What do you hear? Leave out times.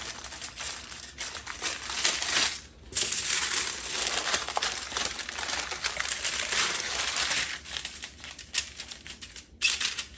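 Parchment paper crinkling and rustling as hands roll it tightly around a log of soft halwa, and later aluminium foil crinkling as the roll is wrapped, with a few brief pauses between handlings.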